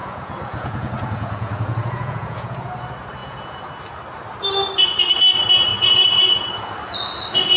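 Road traffic: a vehicle engine rumbles past, loudest about two seconds in. Then vehicle horns honk repeatedly through the second half, in short and long blasts, with a higher-pitched horn joining near the end.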